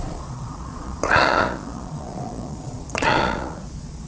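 A man sniffing at a glass of whisky while nosing it: two short, sharp inhalations through the nose about two seconds apart, the first louder.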